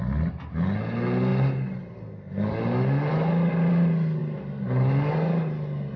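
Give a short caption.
Pickup truck engine revving hard under load in about five surges, the revs rising and falling with each, as it pulls a tree stump out of the ground on a chain.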